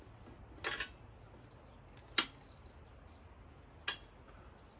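A farm jack being worked to push the leaning wood shed frame back upright: three sharp metal clicks about a second and a half apart, the middle one the loudest.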